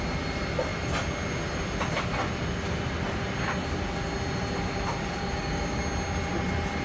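Steady rushing cabin ambience inside a Boeing 787-8 airliner: airflow noise with faint steady hum tones, and a few light clicks scattered through it.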